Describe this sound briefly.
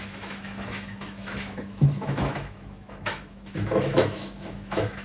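Kitchen clatter: a few knocks and clunks of doors and things being handled.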